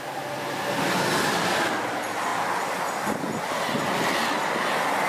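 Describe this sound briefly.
Container freight train running through at speed.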